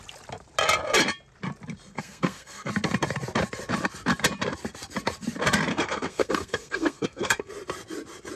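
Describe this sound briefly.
Busy handling noise of hard objects.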